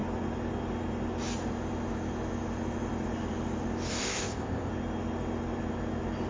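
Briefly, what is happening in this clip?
Amtrak Capitol Corridor passenger train pulling away, a steady low drone of its diesel locomotive and rolling stock.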